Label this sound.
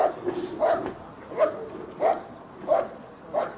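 dog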